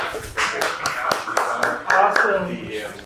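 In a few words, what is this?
voices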